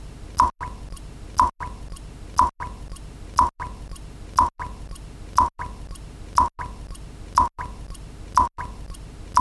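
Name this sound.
water drop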